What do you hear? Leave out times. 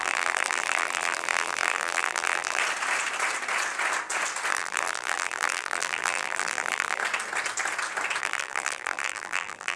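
An audience applauding.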